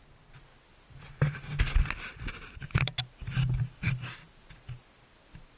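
Handling noise from a handheld camera: a burst of knocks, clicks and rubbing starting about a second in, loudest for two or three seconds, then dying away to a few faint ticks.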